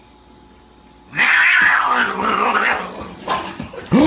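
A domestic cat hissing and yowling in an aggressive face-off, starting about a second in and tapering off into shorter bursts.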